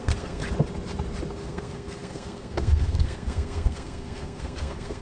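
Soft yeasted bread dough being kneaded by hand on a floured granite countertop: dull thumps and slaps, loudest about three seconds in, with a few light knocks near the start.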